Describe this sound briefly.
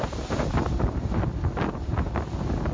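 Inflatable tour speedboat's engine running at speed, a steady low hum, with heavy wind buffeting the microphone and water rushing past the hull.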